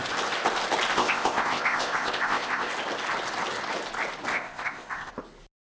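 Audience applauding, thinning out toward the end and then cut off abruptly about five and a half seconds in.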